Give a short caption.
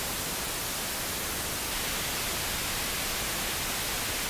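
Steady pink noise with a parametric EQ band at 2.5 kHz (Q of 4) switched in and out.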